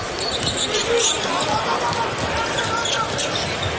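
Basketball game broadcast sound: a steady arena crowd murmur with faint clicks of the ball bouncing and faint voices.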